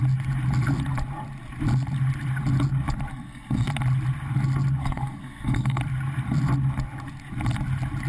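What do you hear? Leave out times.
Racing rowing shell (a sweep pair) under way.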